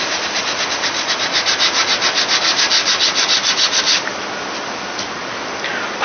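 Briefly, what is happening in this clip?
Hand sanding a freshly glued wood veneer patch with a small sanding block.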